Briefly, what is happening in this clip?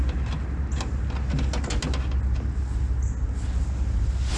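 A low steady rumble with scattered light clicks from handling a spinning rod and reel.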